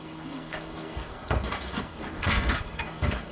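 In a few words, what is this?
fuel tank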